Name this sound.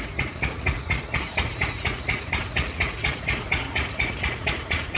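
engine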